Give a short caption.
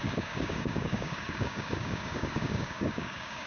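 Diesel engine of a large John Deere four-wheel-drive tractor running steadily under load as it pulls a tile plow through dry, hard soil.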